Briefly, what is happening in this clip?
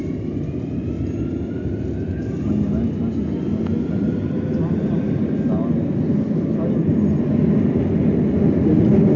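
A Madrid Metro Line 2 train pulling away from a station and accelerating into the tunnel, heard from inside the car. A whine from the electric traction motors rises in pitch over a rumble of wheels on rail, and both grow steadily louder.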